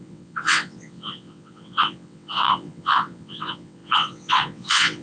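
Soft strokes of a slicker brush through a Cavoodle's curly coat: about ten short brushing swishes, roughly two a second.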